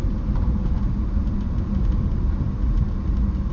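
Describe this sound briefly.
Steady low rumble of a car driving: engine and tyre noise, with a faint steady hum and no sudden events.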